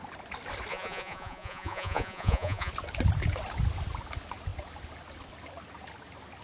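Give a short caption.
Shallow tidal river water trickling and lapping over a pebbly bank, with many small ticks and splashes.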